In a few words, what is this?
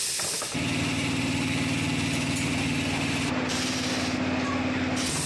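machinery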